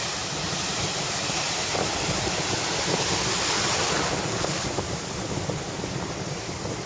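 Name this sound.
ocean waves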